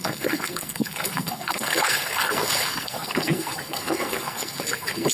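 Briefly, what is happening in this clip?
Water splashing as a hooked banjo shark thrashes at the surface beside a small boat, with scattered knocks and bumps against the hull. A single sharp knock.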